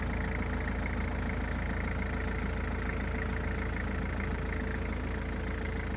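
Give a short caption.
Komatsu FD30C-16 3-ton diesel forklift engine idling steadily, heard close up at the open engine bay.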